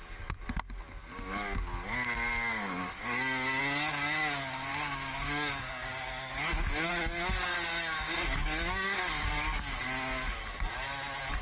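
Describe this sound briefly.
Dirt bike engine revving up and dropping back again and again as it is ridden around a motocross track, its pitch climbing and falling with each straight and corner. Wind buffets the helmet-mounted microphone underneath.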